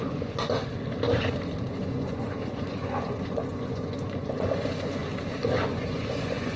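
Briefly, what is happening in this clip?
Metal spatula scraping and knocking against a wok as vegetables in curry paste are stirred and fry with a steady sizzle. The scrapes come in clusters.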